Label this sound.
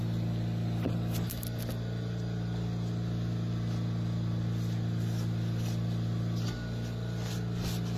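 hum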